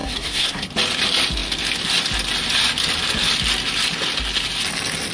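Thin plastic bag crinkling and rustling continuously as it is worked around a spin-on engine oil filter.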